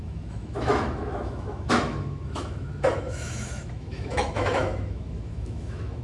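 Loaded barbell and its iron plates clanking and rattling a handful of times as a heavy deadlift is set up and broken off the floor.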